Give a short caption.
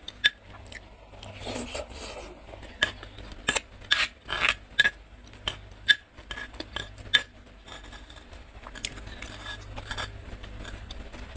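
Close-up eating sounds: a metal spoon clinking and scraping against a stone mortar while scooping fried tofu in thin spicy sauce, with chewing in between.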